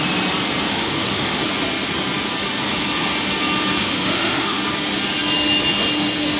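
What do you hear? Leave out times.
CNC router spindle cutting into board, with a steady hiss of cutting and dust extraction. A steady hum from the machine fades in and out in stretches, with a higher whine coming and going.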